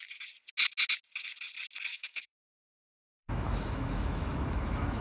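A quick run of scratchy, squeaky strokes, like a marker scribbling on paper, for about two and a half seconds. A second of dead silence follows. Then comes steady outdoor background noise with a low rumble and faint bird chirps.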